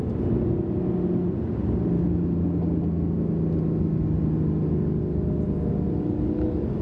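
2019 Mustang GT's 5.0 Coyote V8 heard from inside the cabin, running steadily in third gear off the throttle as the car slows, its exhaust burbling on the overrun.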